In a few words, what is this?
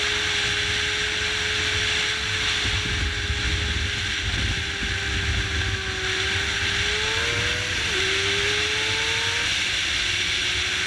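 motorcycle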